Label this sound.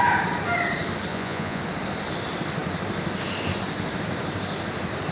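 rooster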